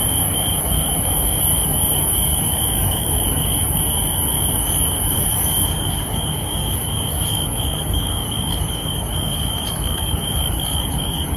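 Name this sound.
ambience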